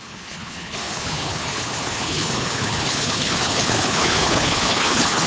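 Waterfall rushing: a steady, even hiss of falling water that comes up sharply about half a second in and then grows slowly louder.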